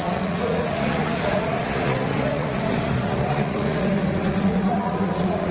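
Several mini stock race cars' engines running hard at once, loud and continuous. Their pitches rise and fall as the cars lift and accelerate through the turns and pass by.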